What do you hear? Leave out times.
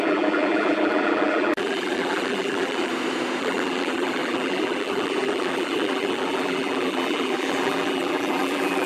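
Steady engine drone from 1:16-scale RC military vehicles, the simulated diesel sound of their sound modules mixed with the whine of their electric drives.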